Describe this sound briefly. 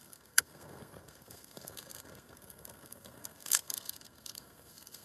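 Handheld stick firework being lit: a couple of sharp clicks early on.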